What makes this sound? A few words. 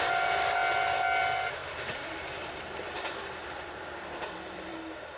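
diesel train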